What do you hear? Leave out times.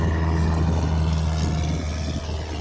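A steady, low, pitched engine drone.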